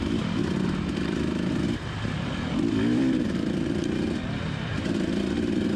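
Dirt bike engine running under load in third gear as the rider rolls on the throttle. Its note drops briefly about one and a half seconds in, then rises and falls in a quick rev about a second later.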